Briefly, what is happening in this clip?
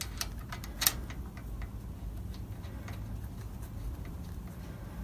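Hands handling the metal gearbox and PTO housing of a brake lathe.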